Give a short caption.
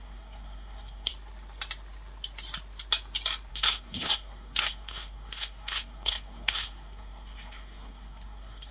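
Metal kitchen tongs clicking and scraping against a stainless-steel colander and a frying pan while cooked spaghetti is lifted across and mixed into tomato sauce. The sound comes in irregular clusters of short clatters with quieter gaps between them.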